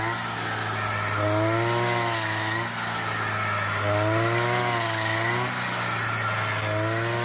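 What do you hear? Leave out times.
Backpack brush cutter with a homemade rice-cutting cage attachment, its small engine running steadily as it is swept through standing rice stalks.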